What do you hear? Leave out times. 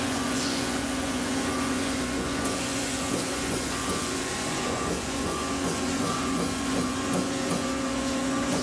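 Steady mechanical hum and whir of Amada FMS sheet-metal punching cell machinery running, with a low hum and a higher whine held throughout.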